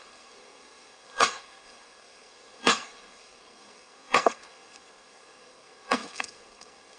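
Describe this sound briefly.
Axe chopping.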